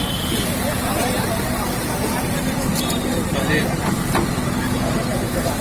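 JCB backhoe loader's diesel engine running with a steady hum, under the chatter of a crowd of onlookers.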